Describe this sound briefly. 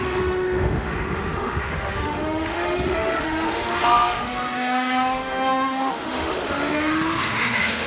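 Historic Formula 1 cars with Cosworth 3.0-litre V8 engines running on the circuit, the engines rising and falling in pitch as they accelerate and shift through the gears. More than one car is heard at a time.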